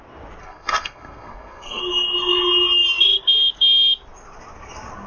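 A vehicle horn honking in traffic: one long beep, then three short beeps slightly higher in pitch, over steady road and wind noise. A sharp click comes about half a second in, before the honking.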